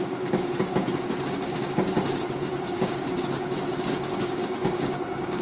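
Fusor apparatus running: a steady electrical hum with machinery drone, and several sharp ticks at irregular moments.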